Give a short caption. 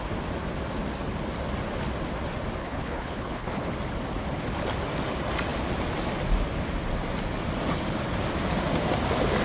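Ocean surf.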